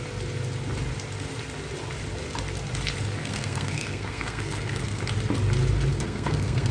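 Gongura (roselle) leaves frying in oil in a metal kadai: a steady light sizzle with scattered small crackles, growing slowly louder.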